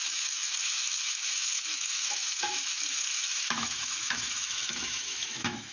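Peas and carrots sizzling in a frying pan as a wooden spoon stirs them, with a few light knocks against the pan. Near the end a glass lid goes on and the sizzle becomes quieter and muffled.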